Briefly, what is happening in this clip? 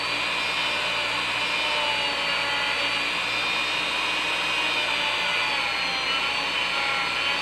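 Handheld rotary tool with a thin cut-off disc running steadily, its high whine dipping and wavering in pitch as the spinning disc is worked against a plastic figure's neck connector to trim it.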